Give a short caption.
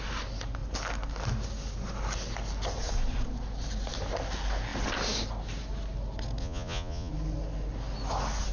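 Paper rustling and crinkling with scattered small clicks, as sheets are handled. A low steady hum runs underneath.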